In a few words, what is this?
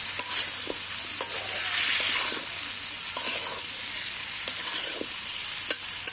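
frying food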